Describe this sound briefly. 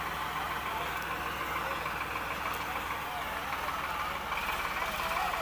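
Standard 345 tractor's diesel engine running steadily while the tractor sits stuck in mud, with voices over it.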